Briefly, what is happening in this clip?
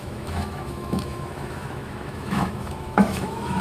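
Wooden spatula stirring and turning rice in a nonstick frying pan, with a few scrapes and knocks against the pan.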